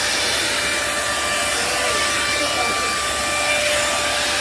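Hot air brush (hair-dryer brush) running, a steady rush of blown air with a faint motor whine.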